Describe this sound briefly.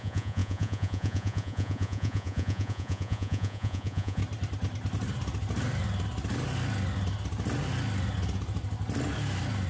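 Yamaha SRX single-cylinder four-stroke engine idling.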